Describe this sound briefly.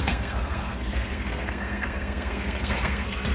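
Metal tongs clinking and scraping in a wok as braised chicken wings are lifted out onto a plate.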